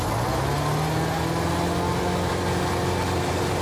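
Robin DR400's Lycoming engine and propeller opened up to full power for the take-off run, heard inside the cabin. The engine note rises over about the first second, then holds steady.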